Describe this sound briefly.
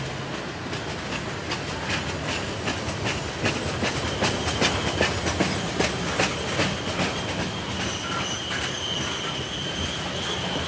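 Tank cars of a long freight train rolling past with a steady rumble and a rapid clickety-clack of wheels over rail joints.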